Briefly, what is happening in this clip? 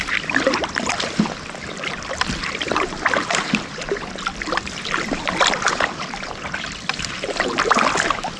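Sea kayak paddle strokes in calm sea water.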